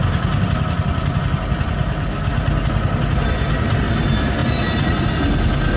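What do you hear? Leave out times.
Engine of a walk-behind cultivator running steadily at idle.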